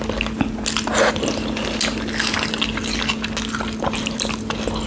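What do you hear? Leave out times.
Close-miked eating sounds of two people eating kadhi pakoda and rice with their fingers: wet chewing, lip smacks and many short clicks, with occasional crunches. A steady low hum runs underneath.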